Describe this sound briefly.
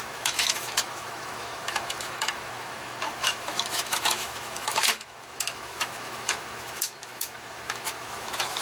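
Irregular small plastic clicks and snaps as the clipped plastic housing of a Respironics sleep apnea machine is pried and worked apart with a thin metal tool.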